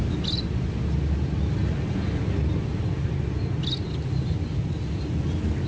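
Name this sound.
munia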